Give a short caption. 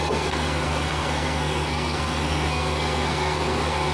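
Caterpillar excavator's diesel engine running steadily as the machine works its boom and bucket. A few short knocks stand out over the drone.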